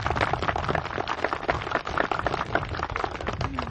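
Audience applauding, a dense patter of many hands clapping, with a low rumble underneath.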